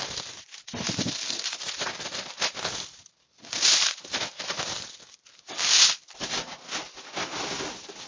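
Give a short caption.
Threshed buckwheat being scooped out of a woven polypropylene sack with a plastic scoop and poured onto a wire-mesh drying tray.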